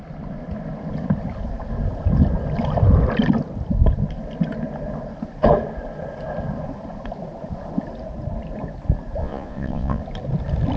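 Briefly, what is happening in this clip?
Muffled underwater water noise from a swimming diver: irregular swishes and gurgles of moving water.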